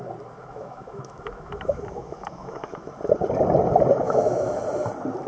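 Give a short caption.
Scuba diver's regulator breathing underwater.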